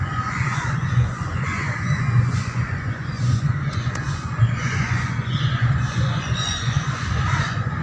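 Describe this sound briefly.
Birds calling: many short, faint calls and chirps come and go.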